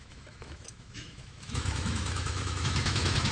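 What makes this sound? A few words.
airsoft gun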